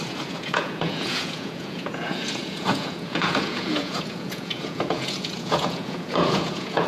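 Orange half twisted and pressed by hand on a plastic citrus reamer: wet squishing of the pulp with irregular small clicks and ticks, the loudest about two-thirds of the way through.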